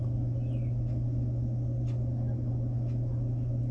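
Steady low electrical hum, with a faint chirp about a second in.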